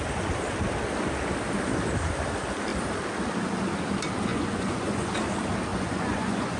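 Small rocky stream running over stones, a steady rush of water. A single sharp click sounds about halfway through.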